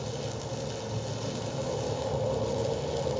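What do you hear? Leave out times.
Stick-welding (SMAW) arc from a 6011 electrode burning on steel plate: a steady crackling sizzle with a spatter of pops.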